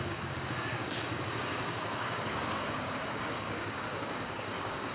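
Steady hum of street traffic with a single sharp click about a second in.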